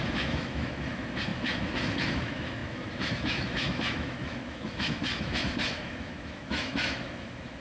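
Wheels of a departing freight train clattering over rail joints in quick pairs of clicks over a low rumble, steadily growing fainter.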